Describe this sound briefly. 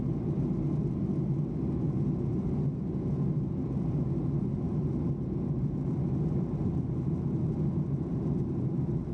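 Steady cabin noise of a Boeing 737-800 in flight, heard inside the cabin: the even, low rush of its CFM56 engines and the airflow over the fuselage, unchanging throughout.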